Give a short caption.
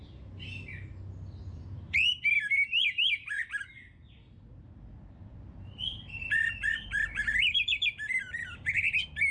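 Male orange-headed thrush singing.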